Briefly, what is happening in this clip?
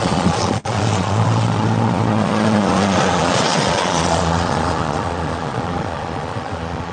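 Vehicle noise heard from inside a car.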